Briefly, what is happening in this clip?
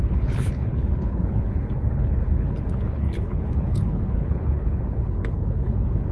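Steady low rumble of a car idling, heard from inside the cabin, with a few faint clicks and a brief rustle.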